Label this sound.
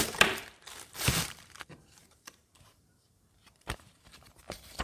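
packaging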